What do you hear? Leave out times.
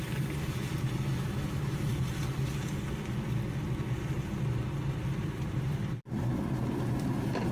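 Food sizzling steadily as it fries in a wok.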